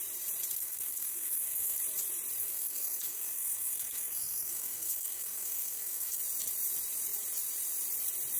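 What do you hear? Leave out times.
Gas welding torch flame hissing steadily while aluminium filler rod is melted onto a cast aluminium engine casing, with small irregular crackles.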